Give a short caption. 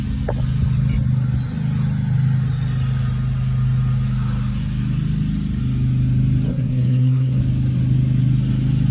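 A steady low mechanical hum from a running machine.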